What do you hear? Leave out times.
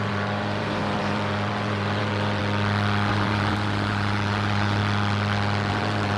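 Paramotor engine and propeller running steadily at high power during the climb after launch.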